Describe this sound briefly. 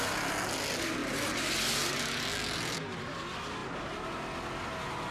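Drift car's engine revving up and down hard.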